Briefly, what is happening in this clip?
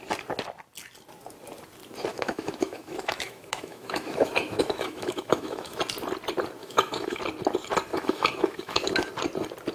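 Close-miked chewing of mouthfuls of rice and Korean side dishes: dense, rapid wet mouth clicks with a few brief pauses, and chopsticks and a spoon clinking against the dishes now and then.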